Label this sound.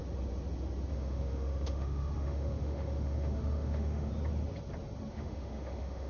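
truck engine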